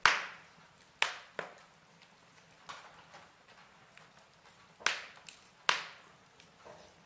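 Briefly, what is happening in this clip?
Wood logs burning in a fireplace, crackling with irregular sharp pops and snaps over a low steady background.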